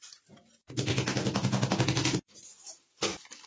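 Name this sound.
meat pounding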